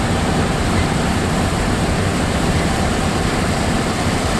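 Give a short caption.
John Deere S780 combine harvester running steadily: a continuous diesel engine and machinery drone with a few steady hum tones over a broad hiss.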